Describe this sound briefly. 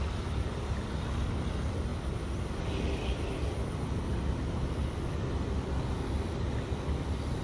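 Steady low rumbling noise with no clear pitch, even throughout.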